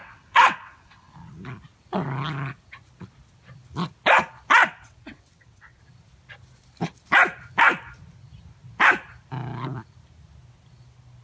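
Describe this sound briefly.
Golden retriever puppy barking in short, sharp barks in groups of two to four, with low growls in between.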